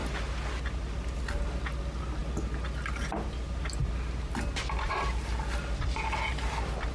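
Kitchen handling sounds as sliced onion and shredded napa cabbage go into a glass mixing bowl of buckwheat noodles: scattered light clicks and rustles, with one sharper knock about halfway through.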